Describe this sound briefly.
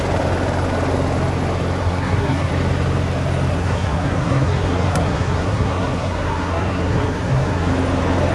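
Aérospatiale AS350B Écureuil helicopter's turbine and three-blade main rotor running steadily as it settles from a low hover onto the ground and keeps turning.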